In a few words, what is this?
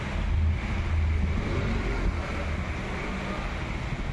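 background noise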